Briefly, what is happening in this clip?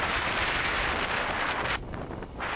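Heavy wind buffeting on the camera microphone over the low running of a Royal Enfield Himalayan's single-cylinder engine as the motorcycle rides along.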